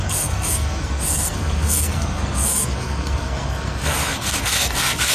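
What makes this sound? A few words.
scrubbing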